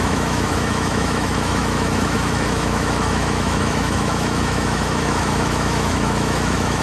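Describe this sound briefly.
Small gasoline engine of a motorized rail bike running steadily at speed.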